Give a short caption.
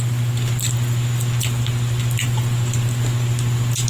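Chewing and eating noises from someone eating roast chicken with their fingers: scattered small wet clicks and smacks, over a steady low hum.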